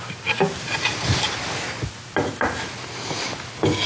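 Hardwood workpieces handled and fitted together, a tenon being pushed into its mortise, giving a few faint, light wooden taps and rubs.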